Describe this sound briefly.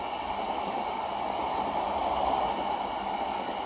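Electric trains running past on the line.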